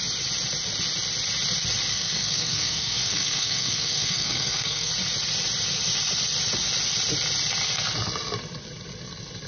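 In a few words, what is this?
frying food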